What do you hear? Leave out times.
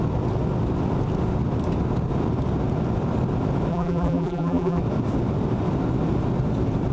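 Airbus A330-200 jet engines and airflow heard from inside the passenger cabin during the climb after take-off: a steady, loud roar with a faint steady whine over it.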